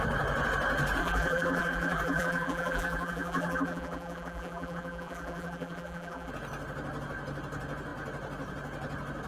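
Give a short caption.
Electric sewing machine stitching a fabric strip onto a paper index card, running steadily.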